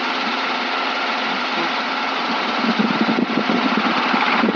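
Robinson R22 helicopter's piston engine and main rotor running steadily, heard from the cockpit while flying low and slow over the water. A rhythmic rotor beat grows stronger about two and a half seconds in.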